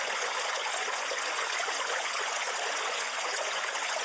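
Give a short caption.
Steady running-water sound, like a flowing stream, without a break or change: the masking track of a subliminal audio, under which the affirmations are hidden.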